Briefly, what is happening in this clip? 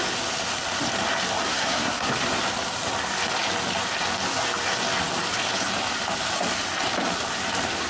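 Cooked black chickpeas sizzling faintly in a stainless-steel kadai while a flat metal spatula presses and mashes them, with scattered scrapes and taps of the spatula on the pan.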